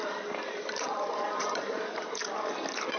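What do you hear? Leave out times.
Close-up eating sounds: wet chewing and lip-smacking, with many short sharp clicks, as rice and fried fish are eaten by hand. Fingers can be heard working the rice on the plate.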